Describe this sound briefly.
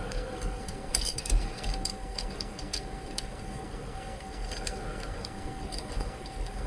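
Irregular small metal clicks, taps and light clinks of a SmallRig top handle being worked onto a metal camera cage by hand, over a steady faint tone.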